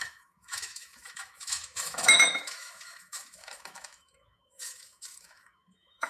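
Foil sheet crinkling and rustling in short bursts as a wooden rolling pin and hands work sesame-jaggery dough and press chopped nuts onto it, with one sharp ringing clink a little under two and a half seconds in.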